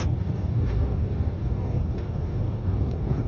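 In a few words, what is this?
low rumble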